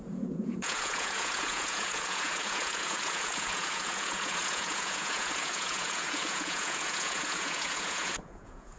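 Steady rush of a mountain stream. It comes in suddenly about a second in and cuts off suddenly near the end.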